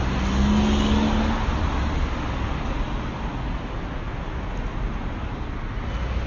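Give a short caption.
City street traffic: cars running along a boulevard over a steady low rumble.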